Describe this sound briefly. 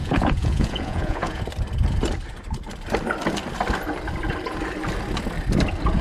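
Mountain bike riding over a rough, rocky dirt trail: a steady rumble from the tyres with frequent irregular clattering knocks from the bike as it hits rocks and bumps.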